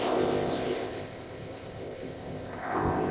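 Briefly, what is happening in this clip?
Small sea waves breaking and washing up a sandy beach.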